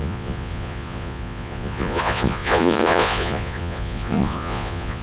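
Water and kayak sounds while a large trout is fought on the line: small knocks and clicks, with a splash about three seconds in.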